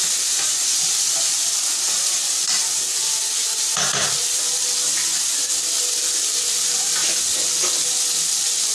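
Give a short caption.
Chicken pieces and mushrooms sizzling steadily in a non-stick wok, stirred with a wooden spatula that knocks against the pan a few times.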